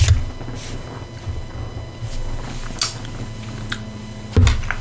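A person tasting a hot sauce: a few scattered mouth noises and breaths, with a louder thump about four and a half seconds in.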